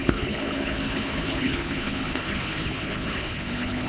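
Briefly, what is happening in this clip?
Quad (ATV) engine running at a steady speed.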